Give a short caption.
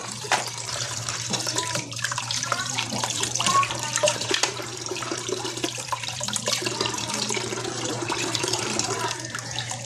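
Water running and splashing, with many small clicks and knocks mixed in.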